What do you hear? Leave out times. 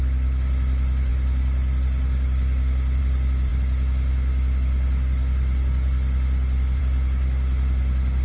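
Rollback tow truck's engine idling steadily with a deep, even hum while the winch chain lets a vehicle down the tilted bed.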